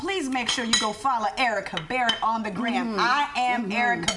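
Several women's voices chattering at once over plates of food, with the clink of plates and cutlery.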